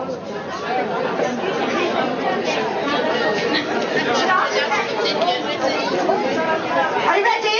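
Many voices chattering at once in a large hall: a crowd of women talking among themselves, steady and overlapping, with no single voice leading.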